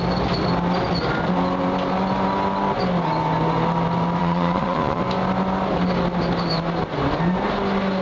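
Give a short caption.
Citroën Saxo rally car's engine heard from inside the cabin, running hard at high revs while the car is driven along a rally stage.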